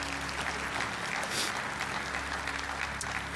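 Congregation applauding steadily.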